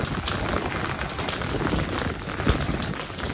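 Rain falling on a wet cobbled street: a steady hiss peppered with the ticks of individual drops, with one thump a little past halfway.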